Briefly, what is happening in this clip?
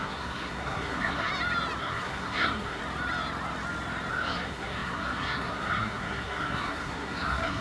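A large flock of geese calling in flight overhead: many short honking calls overlap without pause.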